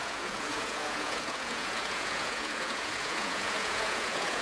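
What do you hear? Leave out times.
Indistinct murmur of a crowd talking in a large hall, an even hiss-like babble that builds gradually in loudness.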